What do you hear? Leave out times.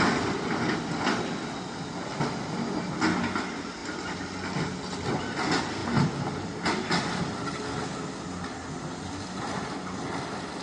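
Heavy diesel machinery working in a rock quarry: a tipper truck and hydraulic excavators running, with recurring loud scrapes and clatters of broken rock.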